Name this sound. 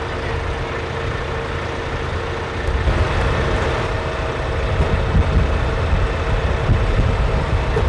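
truck engine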